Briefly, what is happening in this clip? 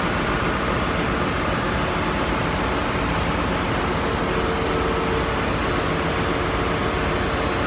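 Ship's engine-room machinery running with a loud, steady drone and a constant hum.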